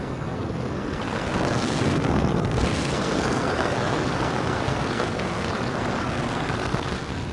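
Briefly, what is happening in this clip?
Hexacopter's electric motors and propellers heard close up from a camera strapped under its battery in flight.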